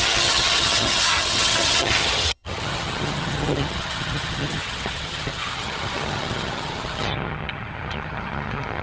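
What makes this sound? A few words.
rain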